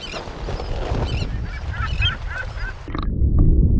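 Birds calling in short repeated notes, several to the second, over a low wind rumble. About three seconds in the sound cuts abruptly to a muffled underwater rumble.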